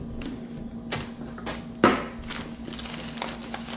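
Packaged groceries being shifted and set down on a countertop: plastic food bags rustling and light knocks, with one louder thud about two seconds in. A faint steady hum underneath.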